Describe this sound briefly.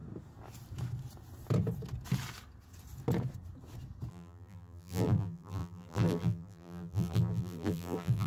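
Irregular clicks and knocks as latch cables and their plastic clip holder are handled and worked loose inside a stripped Kia Sedona sliding door, the bare sheet-metal door panel knocking under the hand.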